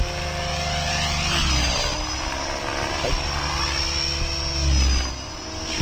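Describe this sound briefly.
Electric Mikado Logo 500 radio-controlled helicopter in aerobatic flight. Its motor and rotor give a high whine that rises and falls as it manoeuvres, with repeated whooshes of the main rotor blades as it flips and turns.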